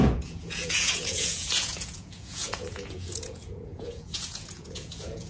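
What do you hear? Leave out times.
Irregular rustling and brushing noises, some louder strokes among them.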